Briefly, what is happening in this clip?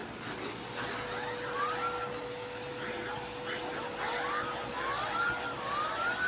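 Vacuum cleaner running steadily through a hose and clear upholstery tool, sucking crumbs and grit off microfiber sofa cushions. A steady whine sits over the motor noise, with light ticks of debris going up the hose. Clusters of short squeaks rise and fall in pitch.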